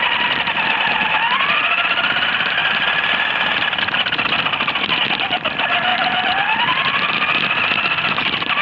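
Radio-controlled car's motor and gears whining, the pitch rising and falling several times with the throttle, over a constant crackle of tyres rolling on gravelly pavement.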